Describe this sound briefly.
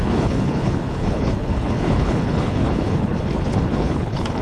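Motorcycle on the move: heavy wind rush on the camera microphone over the engine's running note.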